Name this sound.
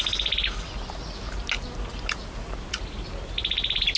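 bird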